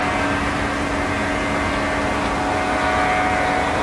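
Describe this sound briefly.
Steady drone of a distant heavy tipper truck's diesel engine as it pulls slowly along.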